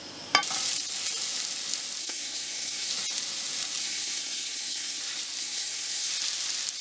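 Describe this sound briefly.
Sliced red and yellow bell peppers, later joined by dried sardines, sizzling in sesame oil in a frying pan as they are stirred with chopsticks. A steady frying hiss sets in after a few clicks and a short hush.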